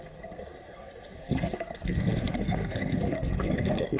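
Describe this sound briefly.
Scuba diver breathing through a regulator underwater.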